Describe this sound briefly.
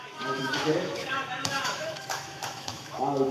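Voices calling out during a basketball game.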